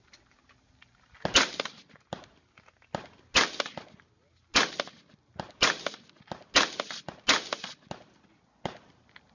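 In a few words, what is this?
rifle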